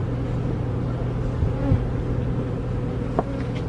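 Honeybee colony buzzing steadily from an opened hive that is being smoked. The bees are unsettled, described as not seeming happy. A single short click sounds about three and a half seconds in.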